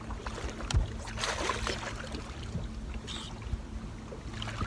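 Small fishing boat on the water: a steady low hum, a single thump about a second in, and a short hissing rush just after it.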